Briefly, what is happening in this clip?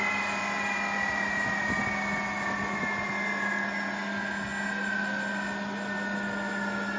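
Starfighter's J79 turbojet winding down, its whine of several tones sliding slowly and evenly lower in pitch as the sound eases off.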